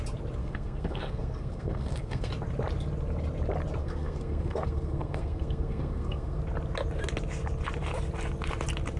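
A person drinking juice from a small bottle: faint swallowing gulps at irregular intervals, about once a second, over a steady low hum.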